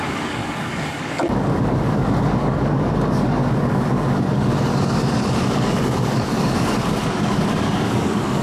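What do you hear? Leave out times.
Passenger train of red coaches hauled by the E422 electric locomotive passing close, its wheels rumbling and clattering over the rails.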